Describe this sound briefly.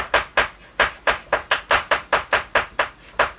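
Chalk writing on a blackboard.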